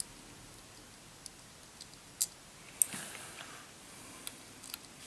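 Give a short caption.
Scattered small metallic clicks and ticks as steel scope-ring cap screws and a small hex key are handled on TPS steel rings.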